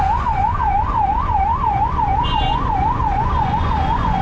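Ambulance siren wailing in a fast, even up-and-down yelp, about two and a half sweeps a second, over the low rumble of slow traffic. A short high-pitched beep cuts in about halfway through.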